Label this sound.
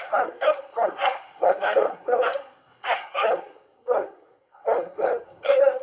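dog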